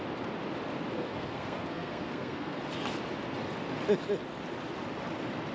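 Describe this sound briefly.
Steady rush of turbulent river water and wind in the tailwater below a dam.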